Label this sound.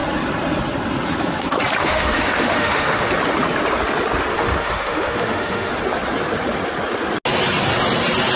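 jet suit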